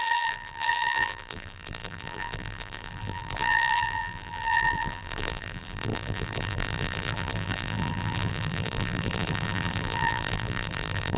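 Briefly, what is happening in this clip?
Mountain bike running fast down a wet, rocky trail: a steady clatter and rattle of tyres and frame over stones, with wind rumbling on the microphone.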